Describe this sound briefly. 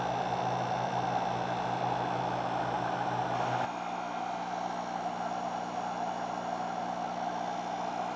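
Steady mechanical hum and hiss of hydroponic grow-room equipment, with low steady hum tones underneath.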